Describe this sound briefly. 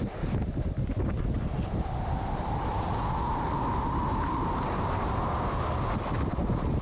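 Heavy wind buffeting on a GoPro 9's microphone while skiing fast, at about 60 to 76 km/h, down a groomed piste.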